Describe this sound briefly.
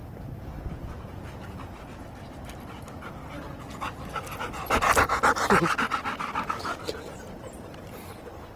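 Dogs panting.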